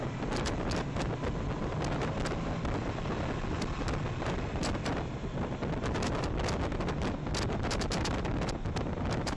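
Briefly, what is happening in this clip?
Loud wind buffeting on the microphone from a motorcycle riding at road speed, over engine and road noise.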